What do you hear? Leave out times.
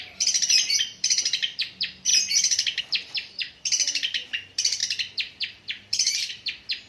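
Caged long-tailed shrike (cendet) singing loudly: rapid runs of harsh chirping notes in the style of a tree sparrow, in long bouts broken by a couple of short pauses.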